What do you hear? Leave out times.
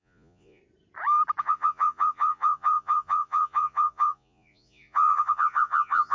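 Zebra dove (perkutut) singing.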